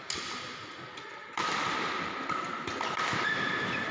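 Badminton rally: racket strings smacking the shuttlecock, a sharp hit about every second and a bit, with shoes squeaking on the court mat between shots, all echoing in a large hall.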